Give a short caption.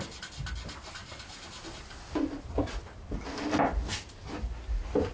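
Rubbing and rustling as a wood-framed silkscreen and paper are handled on a glass light table.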